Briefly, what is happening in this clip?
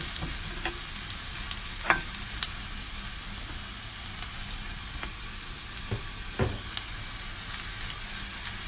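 Minced garlic sizzling in hot oil in a nonstick pan, with a wooden spatula scraping and tapping against the pan as it is stirred.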